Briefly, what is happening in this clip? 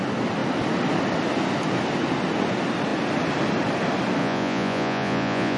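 Aldeyjarfoss waterfall rushing steadily, an even hiss of falling and churning water.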